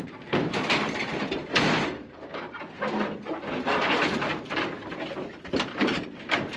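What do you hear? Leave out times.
Heifers being loaded into a livestock trailer: repeated knocks and bangs from hooves and bodies against the trailer floor, panels and gates, with people's voices under it.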